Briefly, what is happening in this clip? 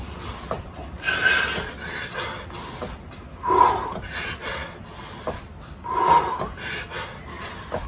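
A man breathing hard through a set of push-up jacks.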